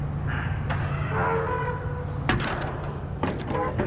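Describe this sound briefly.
Low steady hum of an idling diesel truck engine.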